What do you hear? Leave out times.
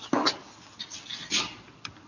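Handling noise close to the microphone: cloth rustling and rubbing against the recording device, with several short clicks and knocks.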